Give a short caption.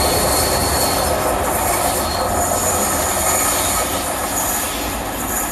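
British Rail Class 47 diesel locomotive running light engine through a station, its Sulzer twin-bank diesel engine and wheels growing louder as it approaches.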